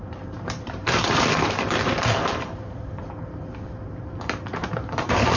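Plastic bag of grated cheese crinkling as it is shaken and squeezed to pour the cheese out. It comes in two bursts, one starting about a second in and another near the end, with a few light clicks between.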